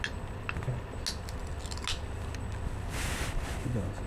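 Handling noise as the recording device is moved: a handful of sharp clicks and taps in the first two seconds, then a short hiss about three seconds in.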